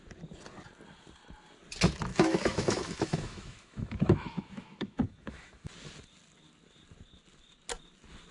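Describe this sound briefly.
Hands handling camping gear: a string of sharp clicks and knocks.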